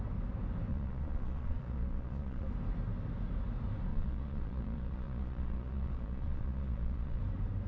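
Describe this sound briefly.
Steady road noise inside a moving car's cabin: the low rumble of engine and tyres on wet tarmac.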